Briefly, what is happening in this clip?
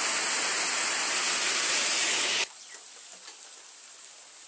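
Muddy floodwater rushing and pouring over a road in heavy rain.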